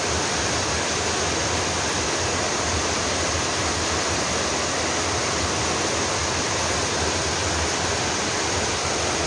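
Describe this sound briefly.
Waterfall pouring down a steep rock slab into a plunge pool: a steady, unbroken rush of falling water.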